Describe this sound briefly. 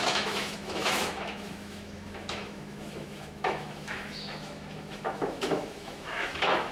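A manila paper envelope being opened and the papers inside handled: irregular paper rustling, crinkling and tearing sounds with sharper snaps now and then.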